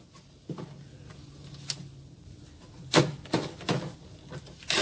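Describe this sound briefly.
Cordless drill turning a 2-inch hole saw that cuts through the wall of a plastic sump basin.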